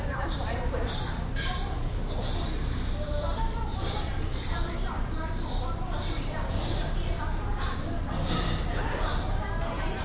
Sec., Zhongshan N. Rd., Tamsui Dist. - Inside the restaurant
Inside the restaurant, The sound of cooking, TV news sound